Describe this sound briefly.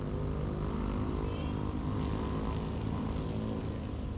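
Wind noise buffeting the microphone.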